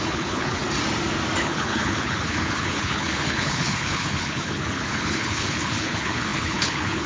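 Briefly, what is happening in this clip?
Freight train of tank cars rolling past, a steady rumble of steel wheels on the rails with scattered sharp clicks as the wheels cross rail joints.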